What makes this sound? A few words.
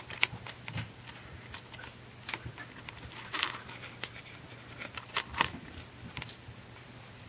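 kitten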